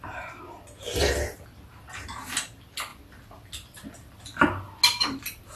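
Metal spoons scraping and clinking against ceramic bowls of chicken soup during eating, with a few sharp clinks in the second half.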